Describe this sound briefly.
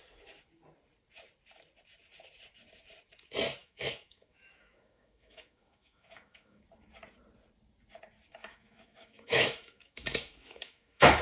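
Pen writing on a small slip of paper: faint scratching and rubbing strokes.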